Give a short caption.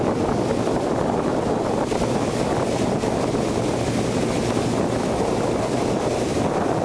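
Headwind buffeting the microphone at the bow of a small motorboat under way, over the steady drone of the boat's motor and water rushing along the hull.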